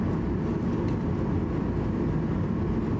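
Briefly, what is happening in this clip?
Steady cabin rumble inside a Boeing 737-800 as it taxis, with its CFM56 engines running.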